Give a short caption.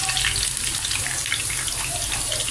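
Potato fries deep-frying in hot oil in a karahi: a steady crackling sizzle with scattered small pops.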